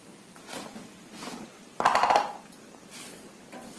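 Hands handling sal leaves and small raw fish: a few short soft rustles, with a louder quick rattle of clicks about two seconds in.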